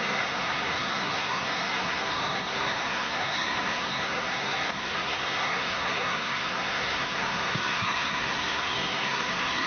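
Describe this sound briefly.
Airbus A330 freighter's jet engines running steadily at low taxi thrust, a loud, even roar.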